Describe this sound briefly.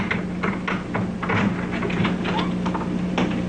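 Irregular metallic clicks and rattles of a key and latch being worked in a door lock, as the door is about to be opened, over a steady low hum.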